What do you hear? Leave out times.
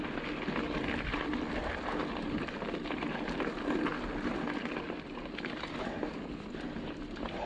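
Mountain bike tyres rolling on a gravel road.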